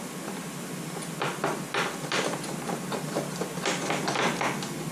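Light clicks and taps of small metal mounting hardware, an aluminium mounting plate and its nut, being handled and fitted onto the bolts of a batwing fairing. A few clicks come about one and a half seconds in, and a quicker cluster comes near four seconds.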